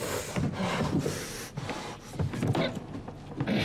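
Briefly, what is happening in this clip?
A man's heavy breathing and gasps as he works in the dark, with many small clicks and knocks of wood and hardware being handled.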